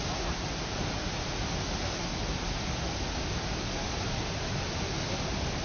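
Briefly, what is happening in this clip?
Churning whitewater of a standing river surf wave, rushing steadily and loudly.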